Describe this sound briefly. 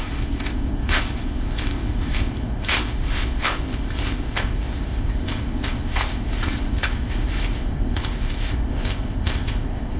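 Paper banknotes (US $100 bills) being handled and flicked through by hand.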